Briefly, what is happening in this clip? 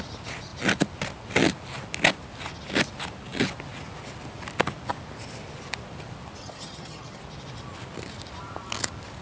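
Fixed-blade knife shaving thin curls off a small piece of dry wood, to make tinder for a fire. A series of short, sharp scraping strokes at an uneven pace.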